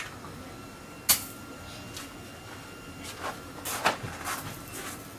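Footsteps crunching on gravel, irregular and scattered, with one sharp knock about a second in.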